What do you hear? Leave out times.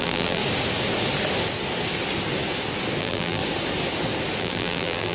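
Steady rushing of running water.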